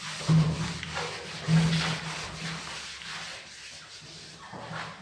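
Handheld whiteboard eraser rubbing marker off a whiteboard in a series of wiping strokes, loudest about half a second in and again near two seconds.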